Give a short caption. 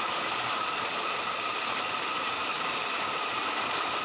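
Mini portable borewell drilling rig running, a steady mechanical noise with a constant high whine and hiss.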